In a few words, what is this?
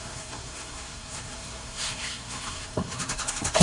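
pencil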